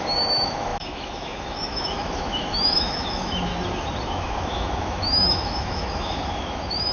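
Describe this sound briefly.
Common sandpiper giving repeated short, high, piercing calls in irregular runs, the alarm it raises near its hidden chicks, over a steady background hum.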